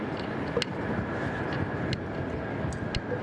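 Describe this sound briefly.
Airbus A321 jet engines running at taxi power: a steady rumbling rush with a faint high whine.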